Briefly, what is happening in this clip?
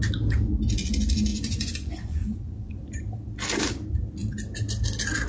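Slime being kneaded and pressed by hand, thick with glitter and beads, giving sticky clicks and crackles, with two long runs of dense crackling and a sharp snap in between.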